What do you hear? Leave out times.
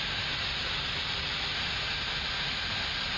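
Steady rushing noise inside the cockpit of an Airbus A321neo in descent, with a faint steady high tone running through it.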